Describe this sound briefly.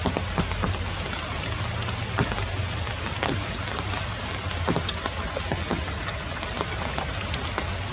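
Steady rain falling through the forest canopy, an even hiss with scattered sharp ticks of single drops landing close by.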